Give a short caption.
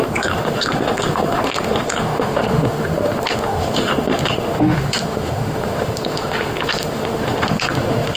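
A person chewing and biting roti with chicken curry, with a steady run of wet mouth sounds and many short, sharp clicks.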